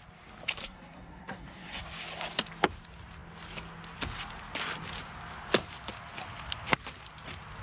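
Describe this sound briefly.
24-inch Cold Steel Latin machete chopping into dry, weathered wood.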